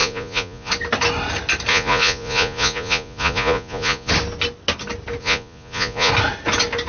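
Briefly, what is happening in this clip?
Hydraulic trolley jack being pumped by its long handle to push up the front radius arm.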